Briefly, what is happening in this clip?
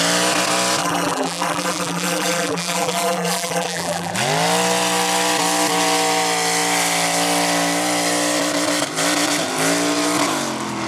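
Mud bog truck's engine revving hard under full throttle as it tears through a mud pit.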